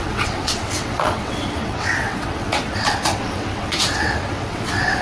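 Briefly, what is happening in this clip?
A knife scraping and tapping ground masala paste out of a mixer-grinder jar into a steel bowl, with scattered light scrapes and clicks and sharp knocks of the jar and blade.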